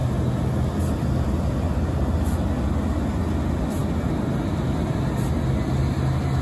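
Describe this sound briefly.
New Holland TX68 Plus combine harvester running steadily while cutting and threshing winter barley, a loud, even engine drone from its 310 horsepower Iveco engine.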